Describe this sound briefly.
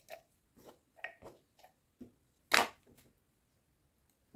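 Knife cutting canned pineapple rings on a plastic cutting board: irregular soft taps and clicks of the blade on the board as the fruit is handled, with one louder knock late on.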